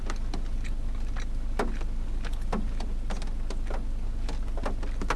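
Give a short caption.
Close-miked chewing of a burger.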